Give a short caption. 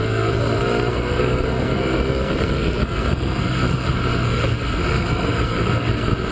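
Motorcycle engine running at road speed, heard from the bike itself, its pitch rising and falling repeatedly with throttle and gear changes, over a steady rush of wind noise.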